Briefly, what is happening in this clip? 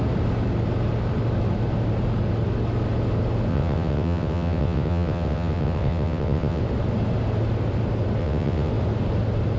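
Harley-Davidson Softail Slim's V-twin engine running at a steady cruising speed, with wind and road noise.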